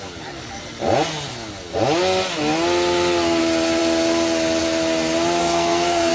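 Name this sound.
chainsaw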